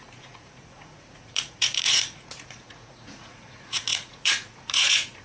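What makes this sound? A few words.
toy car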